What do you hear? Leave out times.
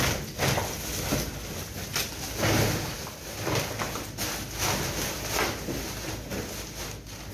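Woven plastic sacks being handled and filled with demolition rubble: rustling and scraping, with sharp knocks and thuds scattered through, several of them loud.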